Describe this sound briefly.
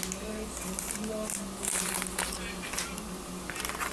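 Thin clear plastic crinkling and crackling as it is handled, in irregular clusters of small clicks, over a faint steady hum.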